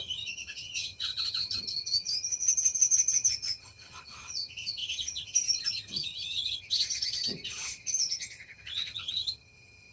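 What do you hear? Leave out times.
Budgerigars chirping and warbling in quick, twittering chatter.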